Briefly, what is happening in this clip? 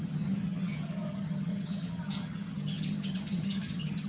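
Olive-backed sunbird chirping and twittering in rapid, high, thin notes, over a steady low hum.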